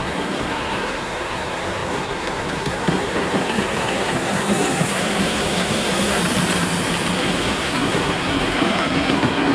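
OO gauge model train running past on the track: the locomotive's motor hums and the wheels rattle over the rails, growing louder from about three and a half seconds in as the engine and its coaches come by, with one small click just before.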